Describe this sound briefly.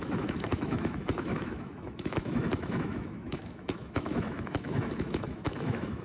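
Valencian castillo fireworks display: aerial shells and comets going off in a dense, rapid barrage of sharp bangs.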